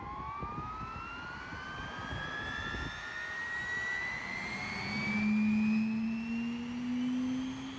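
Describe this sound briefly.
Lycoming T55-L-714A turboshaft engine of a land-speed streamliner starting up. Its whine rises steadily in pitch as it spools up.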